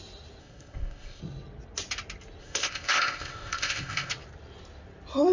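Sharp clicks and snaps from dismantling a metal fluorescent light fixture: wires being cut with scissors and plastic lamp sockets worked off the sheet-metal panel, several in quick succession. A brief voice sounds near the end.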